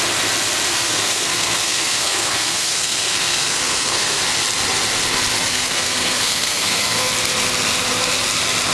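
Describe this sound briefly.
John Deere combine running steadily as it harvests soybeans, its engine and threshing machinery making a constant hum and hiss.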